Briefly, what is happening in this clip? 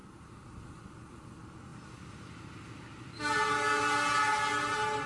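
A diesel-electric locomotive hauling a passenger train approaches, its engine rumble growing louder.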